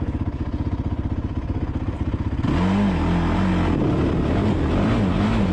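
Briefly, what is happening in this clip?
Honda 450 ATV engine running under way.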